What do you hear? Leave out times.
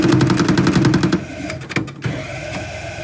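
A fuel truck's petrol engine cranking and sputtering back to life after running dry, fresh fuel just put in.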